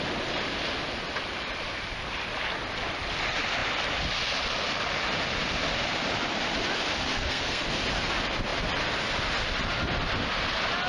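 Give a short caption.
Sea surf breaking and washing on a beach, with wind buffeting the microphone.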